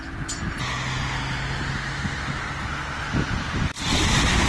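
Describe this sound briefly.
Outdoor street ambience: wind buffeting the microphone over a low traffic rumble.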